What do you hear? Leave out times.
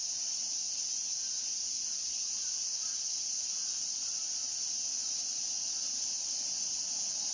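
A dense chorus of cicadas buzzing steadily at a high pitch.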